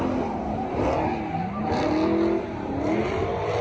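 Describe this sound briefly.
Cars doing donuts: engines revving up and down in repeated swells over a steady tyre screech from wheels spinning on the asphalt.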